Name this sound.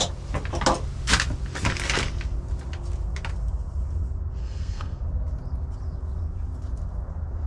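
bicycle derailleur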